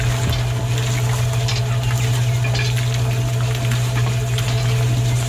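Miniature motor-driven sand sieve shaking steadily: a constant low hum from the drive, with light scattered ticks of sand and small stones rattling on the wire mesh.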